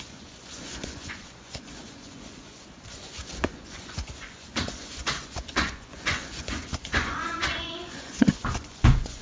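Soft, quiet clicks and rustles of a crochet hook and yarn being worked in single crochet stitches. About six and a half seconds in, a child's voice calls faintly from further away.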